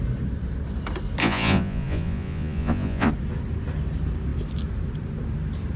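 A sharp plastic click about one and a half seconds in, then a brief rustle and two lighter clicks, from hands handling the inkjet printer and its 805 ink cartridges, over a faint steady low hum.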